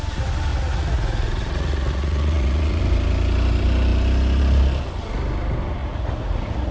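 Honda XR190L single-cylinder motorcycle engine running while riding, a steady deep rumble that eases off about four and a half seconds in.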